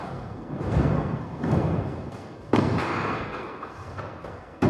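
Stunt scooter wheels rolling over wooden skatepark ramps, with two sudden thumps as the scooter hits the ramp, one a little under three seconds in and another near the end.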